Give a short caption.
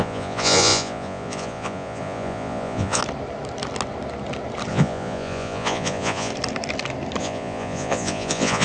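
Close handling noise from a handheld camera held against an ant-farm enclosure: scattered small clicks, taps and crackles over a steady low hum.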